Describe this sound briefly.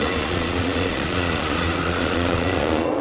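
Rhaetian Railway Bernina line train running on its rails.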